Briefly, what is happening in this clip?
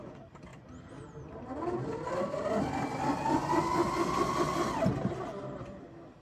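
Brushless electric motor driving a locomotive through a gearbox, whining with speed.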